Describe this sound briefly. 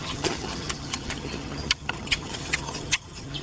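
Close-up eating sounds.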